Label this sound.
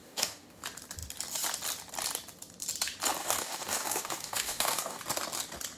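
card pack wrapper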